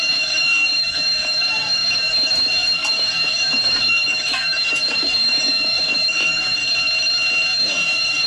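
Ship's fire alarm ringing steadily. Near the end it cuts off and a loud hiss of a fire extinguisher spraying begins.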